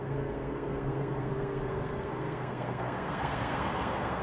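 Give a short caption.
City street traffic with trams passing: vehicles rolling by.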